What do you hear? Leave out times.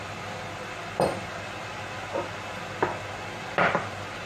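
Kitchenware handled on a hard countertop: about five separate sharp knocks and clinks of dishes and a glass bottle.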